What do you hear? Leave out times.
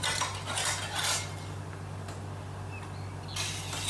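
Light metallic clinks and taps of hand tools on a metal sliding-door frame and track.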